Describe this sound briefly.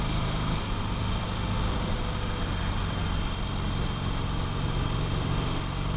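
Harley-Davidson Sportster 883's air-cooled V-twin engine running steadily while the motorcycle cruises at road speed.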